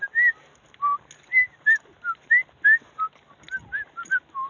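A person whistling a tune: a run of short, clear notes, about three a second, stepping up and down in pitch.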